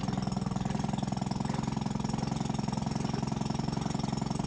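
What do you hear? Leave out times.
Maytag Model 72 twin-cylinder two-stroke engine running steadily with a fast, even popping beat, driving a wringer washer's agitator through a tub of water and rags.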